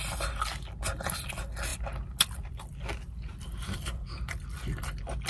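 A person biting into crispy fried chicken and chewing it: many small crackles from the breaded crust, with one sharper crunch a little under halfway through.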